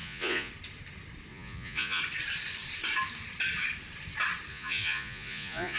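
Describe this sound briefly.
Diced celery, pea pods and mushrooms sizzling in a hot wok with a steady hiss, stir-fried with a metal spatula that scrapes and knocks against the wok again and again.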